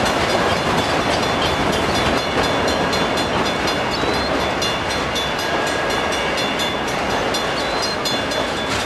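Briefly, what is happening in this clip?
Autorack freight cars rolling slowly past: a steady rumble and rattle of steel wheels on rail, with short high squeaks now and then.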